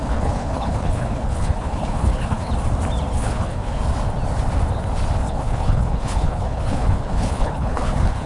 London, UK - Frosty morning dog walk
Taking the dog for a walk on a glorious crisp frosty marsh morning. The dog thinks the windjammer is a wild animal!
England, United Kingdom